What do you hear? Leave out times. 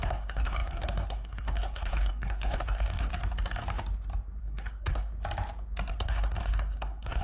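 Typing on a computer keyboard.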